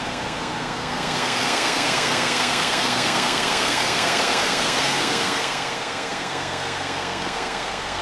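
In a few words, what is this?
river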